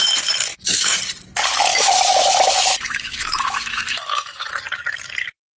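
Drink-making sounds at a stemmed glass: strawberries crushed with a metal muddler, ice clinking into the glass, then liquid poured over the ice for the last few seconds.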